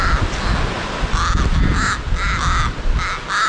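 Crows cawing: a run of about eight short calls, several coming two in quick succession.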